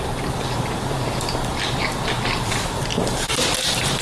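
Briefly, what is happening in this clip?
A person chewing a mouthful of sub sandwich: soft, wet chewing and crunching.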